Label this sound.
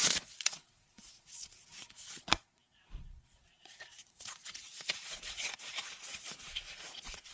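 card pack wrapper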